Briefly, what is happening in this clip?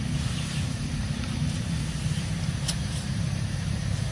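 Road traffic.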